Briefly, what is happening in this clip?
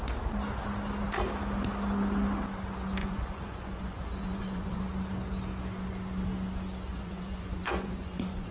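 Recurve bow being shot: several sharp snaps of string and arrow spread through the clip, a couple of them in quick pairs.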